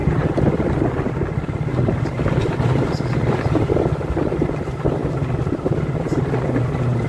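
Motorcycle engine running steadily while the bike rides along.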